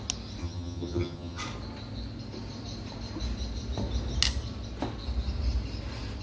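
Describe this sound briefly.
Scattered light clicks, taps and knocks of a monitor stand neck being handled and attached to the plastic back of an LED monitor, with faint birds chirping in the background.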